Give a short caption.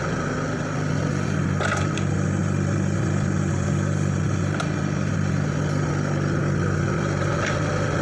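Hitachi mini excavator's diesel engine running steadily.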